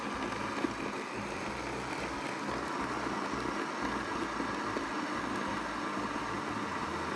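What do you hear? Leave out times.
Electric countertop blender running steadily, blending soursop pulp with water and sugar into juice.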